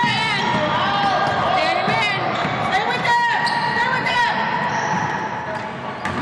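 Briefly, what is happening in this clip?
Indoor basketball game sounds echoing in a gym: a ball bouncing on the hardwood court, sneakers squeaking in short gliding squeals, and players and spectators calling out.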